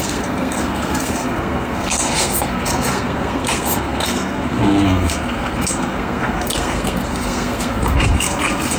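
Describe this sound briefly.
A person eating rice and dal by hand: close chewing with many small wet mouth clicks and the squish of fingers mixing rice on a steel plate.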